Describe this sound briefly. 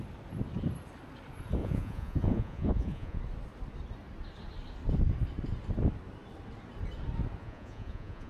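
Busy city street ambience: traffic running.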